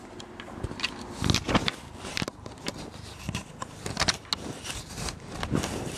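A cat clawing and biting at a video camera up close: irregular scratching, rustling and sharp knocks right on the camera body and microphone, several in quick clusters.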